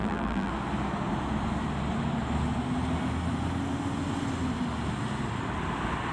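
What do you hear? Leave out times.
Truck engine running with road noise.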